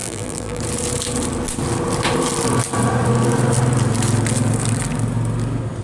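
Plastic packet crinkling and rustling with many small clicks as new motorcycle drum rubbers are unwrapped by hand, with one sharp knock about one and a half seconds in.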